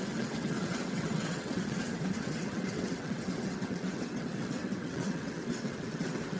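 Freight train of loaded open wagons rolling past close by: a steady rumble with wheels clattering over the rail joints.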